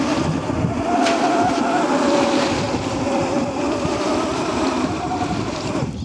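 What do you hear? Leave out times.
Brushed 540 electric motor and gear drivetrain of a 1/10-scale SCX10 II RC crawler whining, its pitch rising and falling with the throttle, over the crunch of tyres on loose gravel.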